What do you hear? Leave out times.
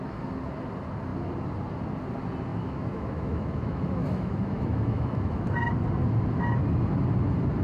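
MTR Kwun Tong line train running through a tunnel, heard from inside the train.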